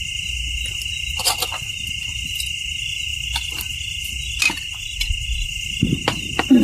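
Crickets and other night insects trilling steadily. Over them come a few sharp clicks and knocks, as from a cooking pot and utensils being handled: one loud click near the middle and a quick cluster of knocks near the end.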